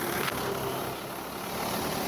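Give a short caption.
Tractor engine running steadily as it drives a threshing machine being fed sheaves of crop, with a continuous rushing noise from the thresher.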